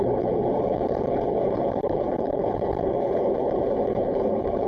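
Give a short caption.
Car engine and road noise heard from inside the cabin while driving.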